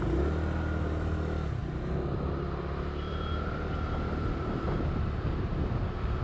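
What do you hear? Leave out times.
Motor scooter engine idling at a stop.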